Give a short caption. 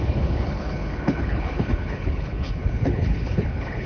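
LNER Azuma Class 800 train rolling slowly into the station. Its wheels give a low rumble and irregular clicks over rail joints, with a faint high squeal now and then.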